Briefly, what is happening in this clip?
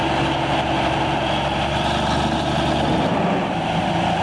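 Cummins 14-litre six-cylinder diesel of an MT-855 four-wheel-drive tractor running under load as the tractor drives forward.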